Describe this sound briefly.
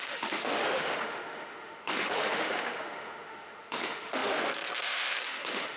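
Fireworks display.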